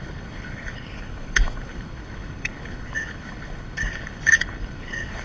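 A few sharp knocks and clicks of hand tools being handled, as a mallet and a small stump vise are worked loose from a tree stump. One knock comes a little under one and a half seconds in and a louder one about two-thirds of the way through.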